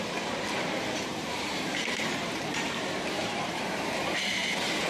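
Steady machine noise of an industrial sewing workshop, with two sharp clicks about two seconds in and a short, louder whirr a little before the end.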